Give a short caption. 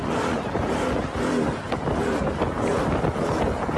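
Jeep Grand Cherokee SRT8 V8 engine revving hard and running loud under throttle.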